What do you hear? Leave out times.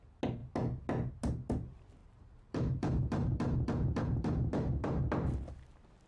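Hammer driving nails through LP SmartSide engineered-wood siding panels into the shed's wood framing.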